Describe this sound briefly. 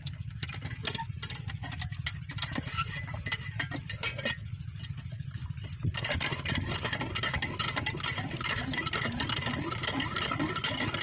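Single-cylinder diesel engine driving an irrigation water pump.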